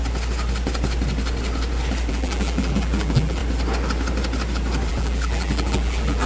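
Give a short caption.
Paintbrush stippling lacquer paint onto textured foam board: faint, rapid, irregular taps and scratches of the bristles against the foam. A steady low hum runs underneath.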